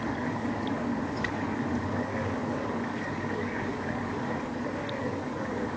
Recorded with a Sound Devices MixPre-3 and a stereo pair of JrF hydrophones.